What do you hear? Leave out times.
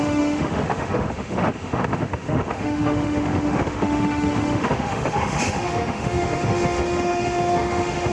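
Express passenger train running at about 100 km/h, heard from inside a coach: steady wheel and rail rumble with clattering over the rail joints. Over it come about four long, steady horn blasts as the train runs through the station.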